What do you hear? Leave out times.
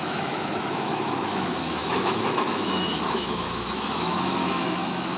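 Heavy road traffic heard from a two-wheeler riding close between trucks and cars: engines running steadily.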